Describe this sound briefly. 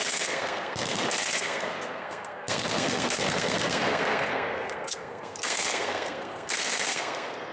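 Full-automatic machine guns firing burst after burst of rapid shots, some short and some long, each trailing off in echo.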